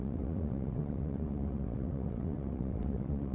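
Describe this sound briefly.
Airbus A320 cabin noise in the climb after takeoff: the steady sound of the engines and rushing air heard from inside the cabin at a window seat behind the wing, with a faint steady hum running through it.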